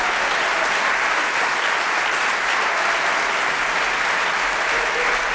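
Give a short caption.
Concert-hall audience applauding, a long steady ovation.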